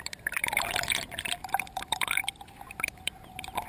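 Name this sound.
water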